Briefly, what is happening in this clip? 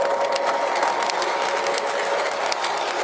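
Lionel O-gauge passenger train rolling on FasTrack plastic-roadbed track: a continuous rattling clatter of wheels over the rails with quick clicks, joined by a steady hum.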